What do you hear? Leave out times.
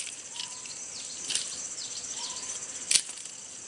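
Steady high-pitched insect chorus of crickets or cicadas.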